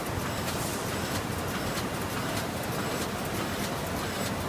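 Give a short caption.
DLG FMQF-1480 fully automatic high-speed flute laminator running at production speed: a steady mechanical rumble and whir with faint irregular ticks, over the background noise of an exhibition hall.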